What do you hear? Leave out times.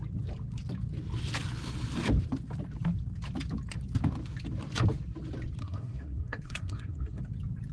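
Small boat engine running steadily, with repeated sharp knocks and handling clatter as fish are moved in a foam cooler.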